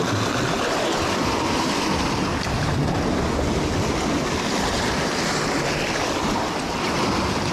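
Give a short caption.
Sea surf breaking and washing against rocks, swelling and easing, with wind buffeting the microphone.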